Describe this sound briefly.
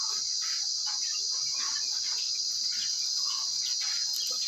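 Steady, high-pitched chorus of insects chirring without a break, the main sound throughout.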